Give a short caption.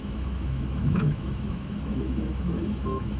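3D printer running: its stepper motors whine in short tones that jump from one pitch to another as the print head moves, over a steady low hum.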